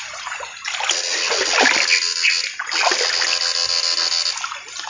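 High-pitched, rapidly pulsing electrical buzz from a homemade electrofishing rig, switched on twice for about a second and a half each with a short break between, over water splashing around the wading men's legs.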